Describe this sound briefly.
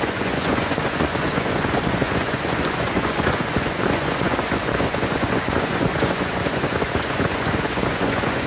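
Heavy rain falling steadily, an even hiss of countless drops at a constant level with no letup.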